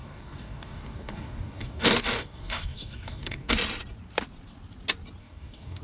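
A cordless power driver running in two short bursts of about half a second each, backing out the carburetor mounting bolts on a Briggs & Stratton Quantum lawn mower engine, with light clicks of metal tools and parts around them.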